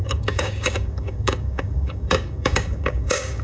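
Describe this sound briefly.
Small screwdriver turning the plastic rotary tone-selection dial on the back of a fire alarm sounder: a string of small, irregular clicks.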